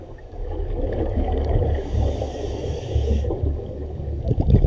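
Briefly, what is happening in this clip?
A scuba diver breathing underwater through a regulator.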